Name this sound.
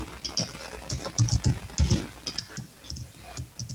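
keyboard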